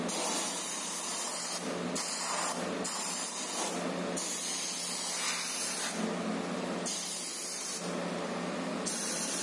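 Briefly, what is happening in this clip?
Gravity-feed airbrush spraying paint in short bursts of hiss, cutting on and off about a dozen times as the trigger is pressed and released.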